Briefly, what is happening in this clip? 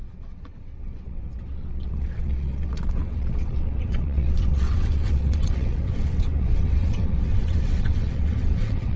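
Low, steady rumble of a motor vehicle's engine.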